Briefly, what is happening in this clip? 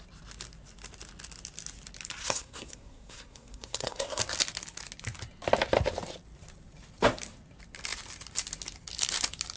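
Trading-card box and foil pack wrappers being torn open and crinkled: 2017-18 Panini Court Kings basketball packs.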